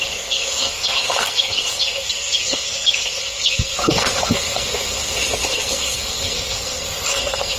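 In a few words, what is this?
chirps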